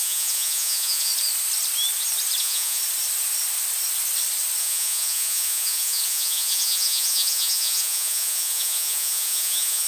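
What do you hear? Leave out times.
Woodland birds singing, with short chirps and quick trills coming and going, over a steady high-pitched insect drone.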